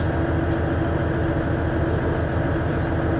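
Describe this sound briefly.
The DMF14HZA diesel engine of a KiHa 110 series railcar, heard from inside the cabin as a steady low drone with a constant hum, as the car rolls to a stop at a station.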